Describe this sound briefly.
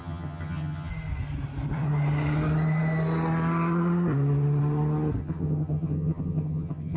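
Rally car engines at full throttle as cars pass on the stage: each note climbs in pitch and drops back at every gear change, over and over. The sound comes in several short clips cut one after another.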